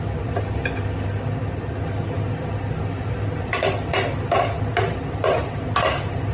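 A wooden spatula knocking and scraping against a non-stick frying pan as stir-fry is pushed out onto a plate. There are two faint knocks about half a second in, then six sharp knocks in quick succession in the second half, all over a steady low hum.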